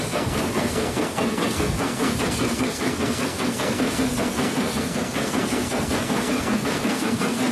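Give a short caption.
Steam locomotive pulling away.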